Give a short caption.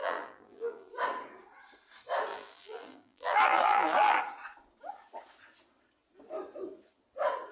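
Dogs barking in short, repeated barks.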